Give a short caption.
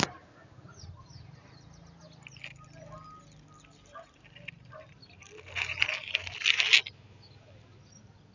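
Small plastic toy vehicles handled and pushed across a concrete floor: plastic wheels and bodies scraping and rattling in a few short bursts, with quiet between them.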